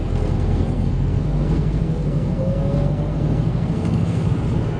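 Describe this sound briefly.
Volvo B5TL double-decker bus's four-cylinder diesel engine heard from on board, worked hard in the way enthusiasts call thrash. Its note rises and falls repeatedly as the bus pulls away and eases off through the bends.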